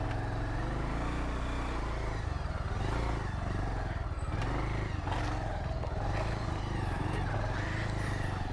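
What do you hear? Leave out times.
Motorcycle engine running steadily while the bike is ridden along a narrow lane.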